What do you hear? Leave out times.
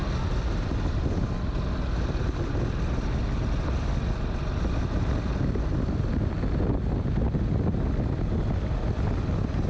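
Honda NC700X's parallel-twin engine running at a steady cruise, mixed with heavy wind rush buffeting a bare action-camera microphone.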